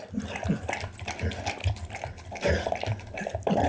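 Pit bull eating raw meat from a glass bowl up close: a steady run of wet chewing, smacking and licking sounds, loudest near the end.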